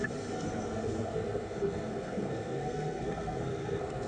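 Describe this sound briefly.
Underwater sound of scuba divers breathing out through their regulators.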